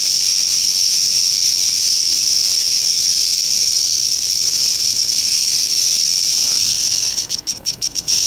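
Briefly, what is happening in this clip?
Western rattlesnake rattling its tail.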